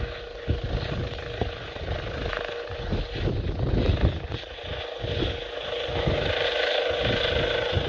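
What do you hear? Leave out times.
EC135-type helicopter running on the pad with its rotor turning: a steady turbine whine under rotor noise.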